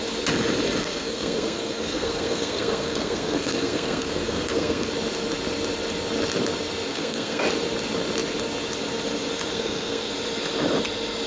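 Low-current (35 A) TIG arc on thin sheet steel hissing steadily with a faint even hum, laid in short stitches. A few sharp ticks cut through the hiss.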